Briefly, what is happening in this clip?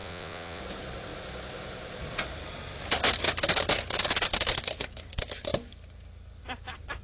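A car engine running steadily.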